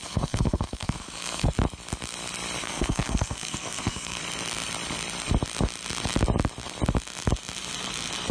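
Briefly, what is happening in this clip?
Robotic cold metal transfer MIG welding arc on a stainless steel exhaust pipe: a steady hiss packed with irregular crackling, starting a moment in and running on without a break.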